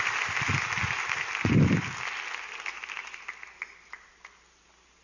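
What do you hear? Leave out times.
Audience applauding.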